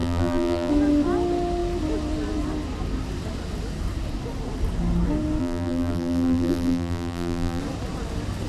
Brandenburger Tor, Berlin - one of the ways